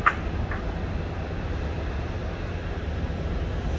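Wind buffeting the microphone in a steady low rumble over the rush of sea surf, with one short higher sound just after the start.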